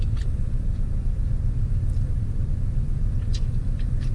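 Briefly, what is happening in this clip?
Car engine idling, a steady low rumble heard from inside the cabin. Over it come a few soft clicks of noodles being slurped and chewed.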